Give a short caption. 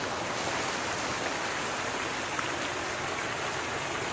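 Fountain water splashing steadily: several vertical jets falling back into the basin in an unbroken rush.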